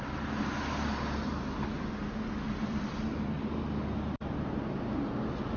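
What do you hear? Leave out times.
Street traffic: cars running past with a steady engine hum.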